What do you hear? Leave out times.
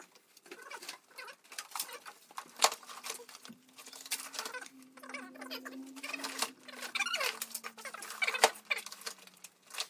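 Scattered clicks, light rattles and scraping of hands handling parts and tools in a car's engine bay during reassembly.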